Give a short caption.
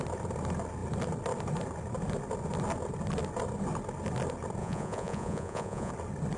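Wind and road noise on a camera moving along a country road, a steady buffeting rumble.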